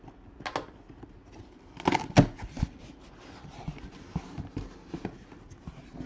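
Scattered knocks and taps of cardboard card boxes from a sealed case being handled and set down on a table, with the loudest cluster of knocks about two seconds in.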